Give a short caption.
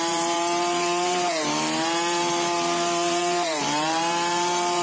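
Two-stroke chainsaw ripping lengthwise through a log to slab it into boards, running at high revs under load.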